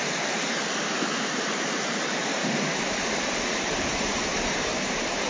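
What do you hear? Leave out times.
Waterfall rushing steadily, close by: an even, unbroken wash of falling water.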